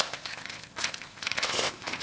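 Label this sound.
plastic wrap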